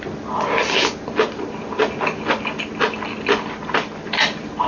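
Close-up eating sounds: chewing and wet mouth smacks on a mouthful of kimchi stew and rice, in short irregular clicks, with one sharp louder click about four seconds in.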